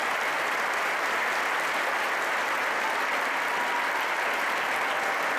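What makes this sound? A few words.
audience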